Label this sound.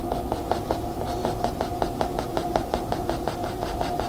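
pencil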